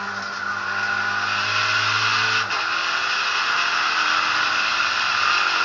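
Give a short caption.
SEAT Ibiza SC Trophy race car's engine heard from inside the cockpit.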